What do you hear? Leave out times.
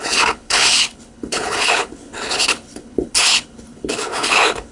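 Marker pen writing cursive letters on paper.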